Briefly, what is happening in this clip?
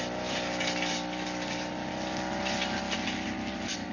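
Backpack two-stroke brush cutter running at full throttle as it cuts grass and weeds.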